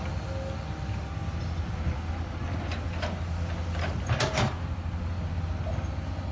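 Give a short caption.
Excavator's diesel engine running steadily, with sharp metallic knocks and clanks from the machine now and then.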